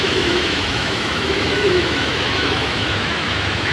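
Steady rushing of a shallow river, with a couple of faint, low wavering tones over it.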